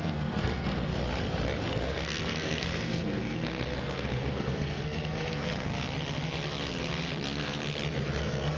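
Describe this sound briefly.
Several small off-road racing engines running hard around a dirt track, their pitch rising and falling as the riders throttle up and back off.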